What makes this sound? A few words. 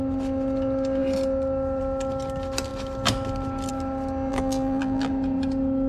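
machinery hum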